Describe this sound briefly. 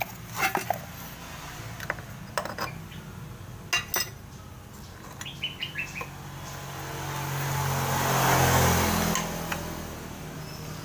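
Metal clinks and light knocks from hand work on a scooter's CVT (belt drive): loose parts and the front pulley nut handled, and the rubber drive belt worked off the front pulley, with a few sharp clicks.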